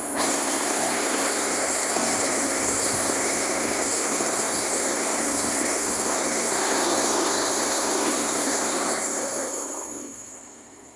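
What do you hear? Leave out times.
Stream water pouring over a small, wide rock-ledge waterfall: a loud, steady rush.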